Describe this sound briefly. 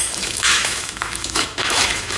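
Hands squishing, stretching and pressing slime mixed with beads, sequins and glitter.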